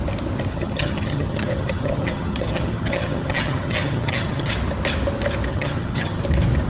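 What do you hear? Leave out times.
Thin clear plastic mixing cup crackling and clicking irregularly as it is squeezed and twisted in gloved hands to crack loose the hardened epoxy left inside.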